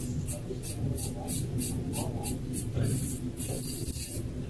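A RazoRock Blackhawk v2 safety razor's Feather Professional blade scraping through lathered stubble in quick, short strokes, about three a second. About three and a half seconds in comes a longer, denser scrape.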